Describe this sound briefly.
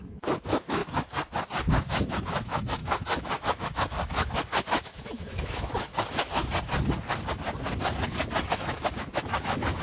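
Footsteps crunching on packed, deep snow: a fast, steady run of short crunches as someone walks along a trodden path.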